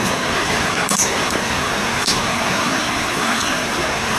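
Close-up eating sounds of a person chewing food, with two sharp, wet mouth clicks about a second apart over a steady hiss.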